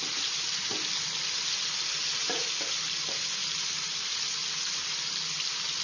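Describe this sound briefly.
Sardines coated in salt, chilli and turmeric shallow-frying in hot oil on a cast-iron dosa tawa: a steady sizzle, with a few faint clicks scattered through it.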